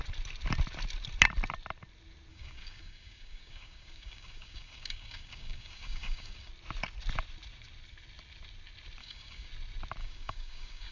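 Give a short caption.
Scott Genius mountain bike rolling fast over dirt singletrack: a steady tyre rumble full of rattles and knocks from the bike over roots and bumps.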